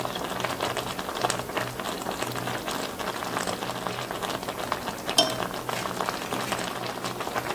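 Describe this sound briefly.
Spaghetti simmering in a creamy liquid in an enamelled pot, bubbling steadily.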